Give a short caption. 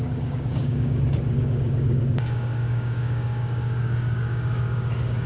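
Truck engine idling with a steady low drone.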